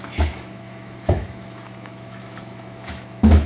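Partly filled plastic water bottle flipped onto carpeted stair treads: a few soft, separate thuds at uneven gaps, the loudest near the end.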